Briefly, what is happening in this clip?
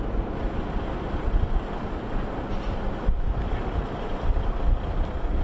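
Diesel engine of a heavy-haul semi tractor running.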